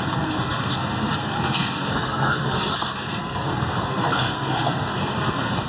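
Loaded metre-gauge grain hopper cars of a freight train rolling past, a steady rumble and rattle of wheels on rails with a few brief clanks, the sharpest about five and a half seconds in.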